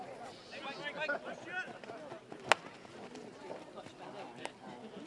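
Distant shouting voices of players calling across a grass shinty pitch, with one sharp crack about two and a half seconds in and a fainter click near the end.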